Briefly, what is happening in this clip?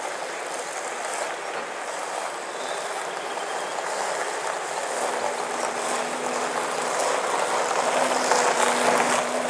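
Single-deck diesel bus pulling away and driving past, its engine growing louder as it comes closer.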